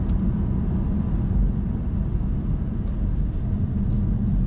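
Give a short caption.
Car driving at a steady pace: a steady low rumble of engine and road noise, with a few faint ticks in the later part.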